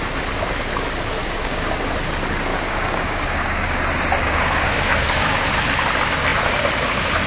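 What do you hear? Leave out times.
Steady rushing of a stream.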